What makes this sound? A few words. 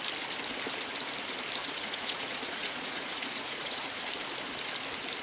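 stream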